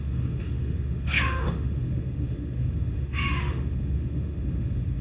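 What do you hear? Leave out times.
Kitten meowing.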